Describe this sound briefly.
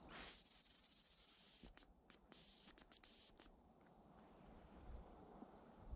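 Hazel grouse decoy whistle blown to imitate a hen hazel grouse.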